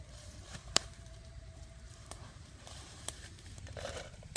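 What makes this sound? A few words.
food preparation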